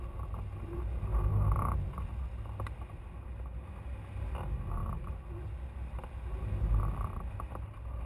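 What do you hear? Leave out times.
Airflow buffeting the microphone of a camera mounted on a hang glider in flight.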